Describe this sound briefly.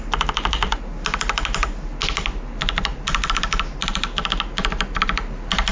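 Typing on a mechanical keyboard: a clear polycarbonate Obliterated75 with an FR4 plate, lubed Alpaca linear switches with TX films, and JTK Vostok-1 keycaps.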